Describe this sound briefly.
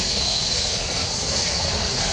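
A freight train's tank cars and boxcars rolling past close by: a steady loud rumble of steel wheels on the rails.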